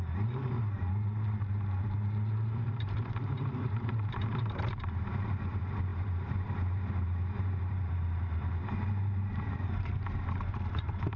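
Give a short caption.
Race motorcycle engine running at low revs while rolling slowly, its note shifting a little with the throttle.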